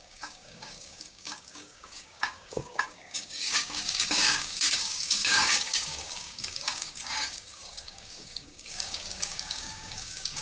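Crushed ginger, cumin seeds and black pepper frying in oil in a stainless steel pressure cooker, stirred with a metal spoon: a light sizzle with scrapes and clicks of the spoon against the pot. The stirring is busiest in the middle and eases off near the end.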